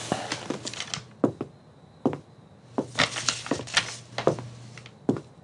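Sheets of paper rustling and crinkling as they are handled, in two spells with a few light clicks between.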